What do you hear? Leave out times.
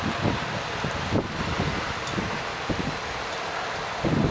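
Wind buffeting the microphone in irregular gusts, over the engines and tyres of Opel vans driving slowly past on a wet road.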